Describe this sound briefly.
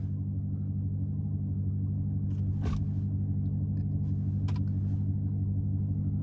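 Jeep Grand Cherokee Trackhawk's supercharged 6.2-litre V8 heard from inside the cabin.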